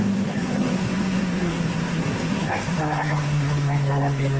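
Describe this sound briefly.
Airliner's engines heard inside the cabin after touchdown, a low hum falling steadily in pitch as they spool down and the aircraft slows on the runway.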